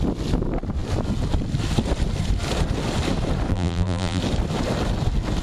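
Wind buffeting the microphone over a steady wash of splashing water in a shallow pool.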